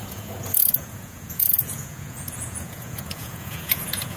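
Ratchet wrench clicking in short bursts as it is swung back between turns: three near the start and one near the end. It is winding M6 jacking bolts into a BMW E36 water pump flange to press the pump evenly out of the engine block.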